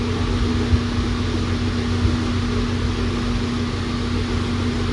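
Large electric room fan running: a steady hum with one constant low tone.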